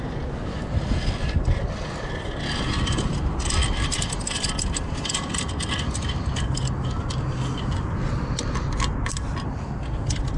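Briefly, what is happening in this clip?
Via ferrata climbing gear in use: metal carabiners clicking and scraping along the steel safety cable and iron rungs, with scuffs against the rock. The clicks come irregularly throughout, over a steady low rumble.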